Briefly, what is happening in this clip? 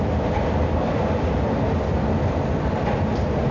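Escalator running while being ridden upward: a steady mechanical rumble and clatter from the moving steps.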